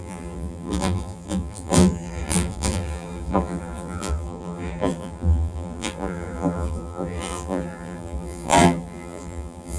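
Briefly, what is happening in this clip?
Scattered clicks, taps and scrapes of a screwdriver and copper wire being worked against a metal breaker panel, while a hot wire is fastened to a 20 amp breaker.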